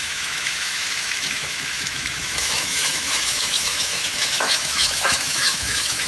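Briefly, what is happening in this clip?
Butter sizzling in a hot metal kadai, a steady hiss.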